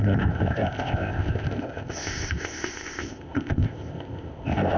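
Scuba diver breathing through a regulator underwater: a bubbling, crackling exhale, a hissing inhale through the demand valve about two seconds in, then another bubbling exhale near the end, with a few small clicks in between.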